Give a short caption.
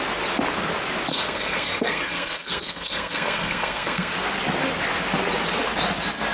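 A songbird singing three phrases, each a rapid run of high, quick notes; the first and last open with a held whistle. A few soft clicks and knocks fall in between, one sharper than the rest.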